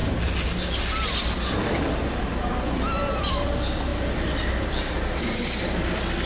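A small kitten giving a few short, high mews while it is held and its eyes are wiped, over a steady low street rumble; paper tissue rustles near the end.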